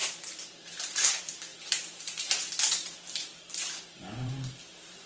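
Foil booster pack wrapper being torn and peeled open by hand, a rapid, irregular run of crinkles and crackles that dies down about three and a half seconds in.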